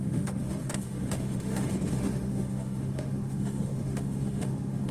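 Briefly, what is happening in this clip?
1999 Subaru Outback's flat-four engine running at a steady low pitch as the car rolls along a rough dirt road, heard from inside the car. Scattered knocks and rattles come from the car going over bumps.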